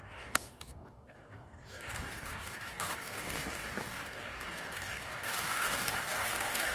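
Traxxas E-Revo electric RC truck driving with a plow blade pushing and scraping through snow, its motor and drivetrain running and growing louder about one and a half seconds in and again near the end, where a wavering whine comes through. A single sharp click just under half a second in.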